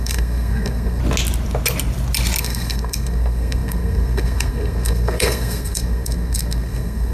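Light metallic clicks and taps of a small Allen key working the spring screws inside a mobility scooter's handlebar-joint gear housing, with one sharper click about five seconds in, over a steady low hum.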